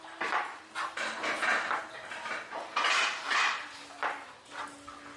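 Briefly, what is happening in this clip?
Kitchen dishes and metal utensils clinking and knocking irregularly, a dozen or so strikes, several leaving a short ringing tone, with some scraping and rubbing in between.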